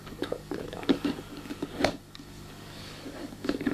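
Clear plastic lid being handled and fitted onto a plastic tub, giving a series of light clicks and knocks of plastic on plastic, the sharpest about two seconds in.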